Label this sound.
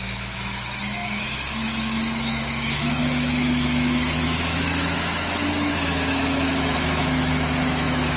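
garbage truck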